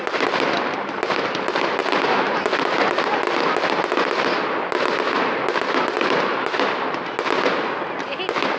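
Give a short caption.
Aerial fireworks display.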